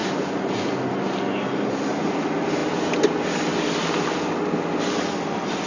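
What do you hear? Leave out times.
Car driving along at steady speed.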